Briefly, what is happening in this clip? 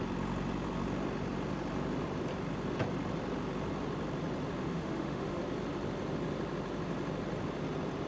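A JCB backhoe loader's diesel engine running steadily while the backhoe digs soil, with a few brief knocks.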